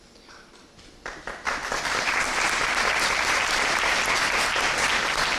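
Audience applauding. It starts about a second in after a brief quiet, builds quickly and begins to fade near the end.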